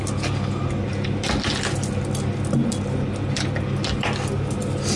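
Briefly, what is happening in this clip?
Light crinkling of a foil butter wrapper and a few scattered sharp clicks as butter is pieced into the stainless-steel bowl of a Thermomix, over a faint steady low hum.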